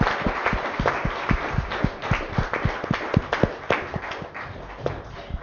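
Audience applauding, many hands clapping at once, dying down toward the end.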